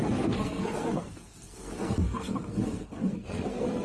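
Rustling of a quilted fabric mat being smoothed and tugged by hand, with a single light knock about two seconds in.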